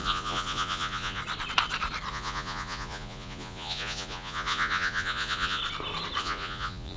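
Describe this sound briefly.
Teeth being brushed with a toothbrush.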